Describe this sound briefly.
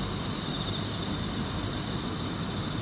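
A steady, high-pitched chorus of night insects chirring without a break, over a faint low hum.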